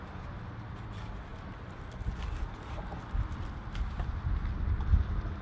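Steady outdoor background noise, with low rumbling thumps that grow stronger in the second half.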